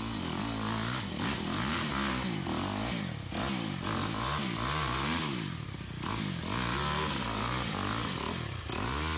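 Small motorcycle engine revving up and down over and over, its pitch rising and falling about once a second as the throttle is worked in short bursts.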